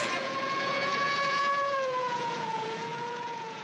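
A siren sounding one long held tone that slides slowly down in pitch over a background of noise, fading away near the end.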